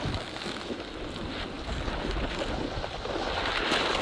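A snowboard sliding over packed snow: a steady hiss mixed with wind on the microphone. It grows louder into a harsh scrape about three and a half seconds in.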